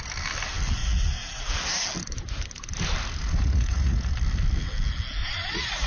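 Spinning reel being cranked, its gears whirring as line is wound in, with irregular low rumbles on the microphone.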